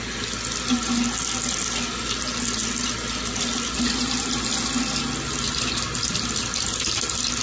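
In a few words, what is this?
water tap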